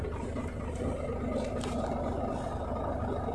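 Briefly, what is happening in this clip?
Scania truck's diesel engine idling steadily at low idle, heard from inside the cab.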